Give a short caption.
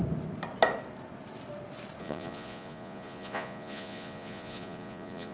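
Plastic crinkle cutter pressed down through a block of agar-agar jelly on a ceramic plate.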